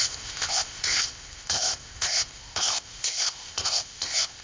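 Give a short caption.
Mustard oil frying in an iron kadai.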